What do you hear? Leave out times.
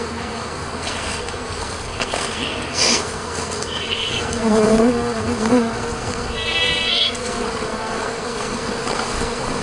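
Honeybees buzzing around a hive in a steady, continuous hum, with several sharp knocks and clicks scattered through it and a few short high chirps.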